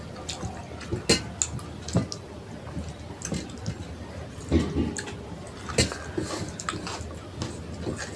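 Wet, sticky eating sounds: scattered clicks and smacks of chewing and lip smacking, with fingers pinching mashed vegetable from a small plate and mixing rice and curry on a steel plate.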